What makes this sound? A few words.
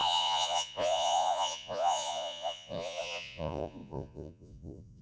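hog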